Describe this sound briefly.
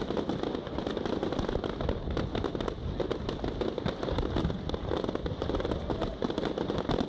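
Fireworks display: a dense, continuous barrage of bangs and crackling bursts.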